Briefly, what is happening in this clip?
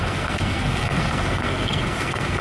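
Light rain falling, with scattered drops ticking close by at irregular intervals over a steady low rumble.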